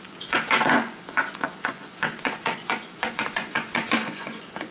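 Littlest Pet Shop plastic figurines tapped along a wooden surface as they are walked by hand: a quick run of small hard knocks, loudest and thickest about half a second to a second in, then about four taps a second.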